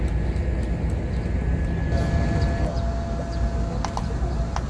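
Wind blowing over the microphone as a steady low rumble, with a few sharp clicks near the end.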